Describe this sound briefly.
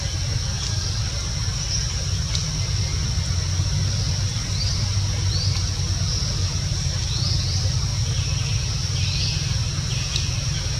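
Outdoor ambience.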